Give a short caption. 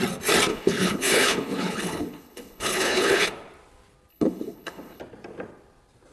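Hand plane shaving the edge of a wooden board in quick repeated strokes.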